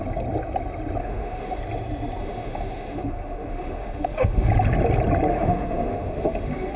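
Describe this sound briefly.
Muffled underwater bubbling and rumble of scuba divers' regulator exhaust, heard from under water.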